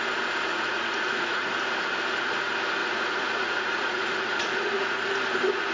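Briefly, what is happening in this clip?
Metal lathe running steadily while its cutting tool turns a piece of aluminum stock, peeling off stringy chips.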